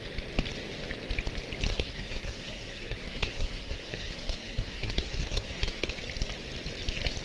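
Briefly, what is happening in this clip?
Rain pattering on a surface, a steady hiss dotted with many small drop ticks.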